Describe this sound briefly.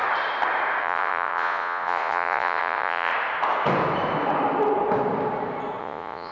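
Volleyball players' voices and calls echoing in a sports hall, with the thuds of the ball being hit and landing.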